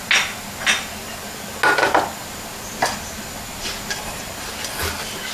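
A pot of tom yum broth boiling on a stove, with scattered sharp pops and ticks. The loudest is a quick cluster about one and a half seconds in.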